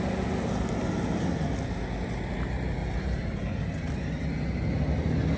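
Steady low rumble of road traffic: a motor vehicle's engine running, with a faint hiss of road noise, swelling slightly near the end.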